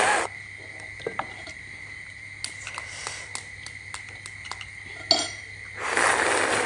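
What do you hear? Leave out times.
Eating sounds at a table: spoons clinking and tapping on bowls and balut eggshells being cracked and peeled.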